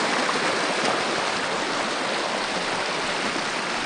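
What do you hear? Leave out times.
Rain-swollen creek rushing over rocks, a steady wash of water noise.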